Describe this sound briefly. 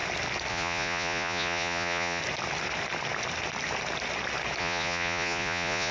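Flour-battered banana slices deep-frying in hot oil.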